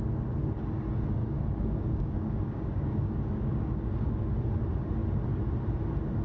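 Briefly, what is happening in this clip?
Steady road noise heard from inside a car's cabin at highway speed.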